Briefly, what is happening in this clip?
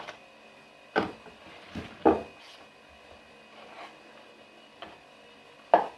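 Chef's knife cutting plum tomatoes on a wooden cutting board.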